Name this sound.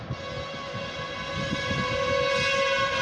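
horn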